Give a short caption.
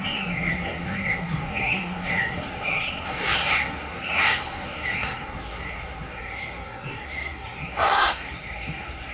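Birds calling.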